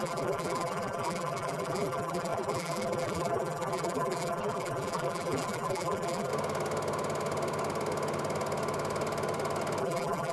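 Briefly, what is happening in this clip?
Cine film projector running, its shutter and claw mechanism making a steady, unchanging clatter.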